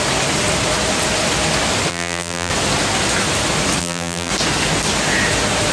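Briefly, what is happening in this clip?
Steady rain falling on a wet paved path, an even hiss.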